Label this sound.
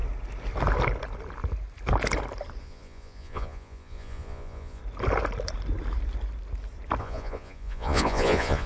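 sea waves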